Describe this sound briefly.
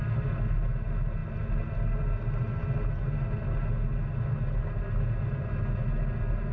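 Honda Pioneer 700-4 side-by-side's single-cylinder engine running at a steady speed under way, with a deep rumble underneath.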